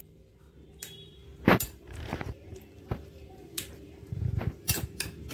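Metal spoon clinking and scraping against a steel bowl while stirring candied fruit and raisins in caramel syrup. There are a few sharp clinks, the loudest about one and a half seconds in, with softer scrapes between.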